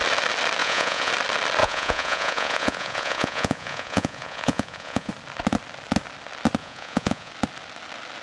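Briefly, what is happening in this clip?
Fireworks display.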